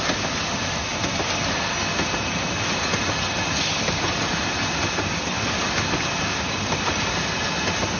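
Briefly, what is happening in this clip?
Automatic corrugated-box folder gluer running steadily, feeding and folding cardboard boxes: an even mechanical running noise with a few faint steady tones and occasional light ticks.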